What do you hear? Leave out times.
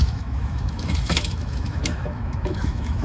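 2-ton hydraulic trolley jack being pumped by its long handle to lift a car.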